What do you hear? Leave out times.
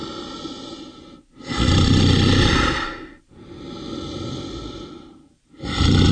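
A large animal breathing heavily and raspily in a slow rhythm.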